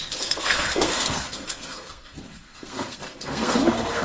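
Boots, gloved hands and clothing scraping and scuffing against rock and mud as a caver climbs down a tight passage, with small knocks.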